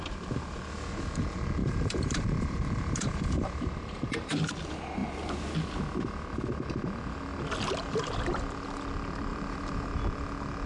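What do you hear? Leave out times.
Scattered sharp knocks and rattles in a small boat as a freshly landed black drum is handled on board, over a faint steady hum.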